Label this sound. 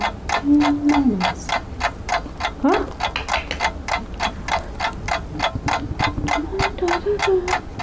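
clock ticking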